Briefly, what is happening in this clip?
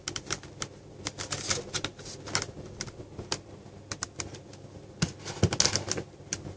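Handling noise from a JOI 11 Yoga 2-in-1 laptop being turned over on its hinges into tent mode: irregular small clicks and taps from the keyboard deck and casing, with some rubbing of hands on the body.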